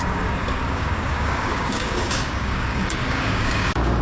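Steady rumble of road traffic going by, with a few short, light clicks over it; the low rumble gets louder just before the end.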